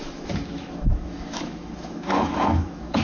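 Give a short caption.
Kitchen handling clatter.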